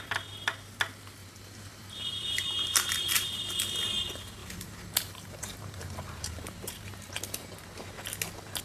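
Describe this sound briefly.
Crispy fried puris being torn apart by hand and chewed close to the microphone: scattered crackles, crunches and wet mouth clicks at irregular moments. A low steady hum runs underneath.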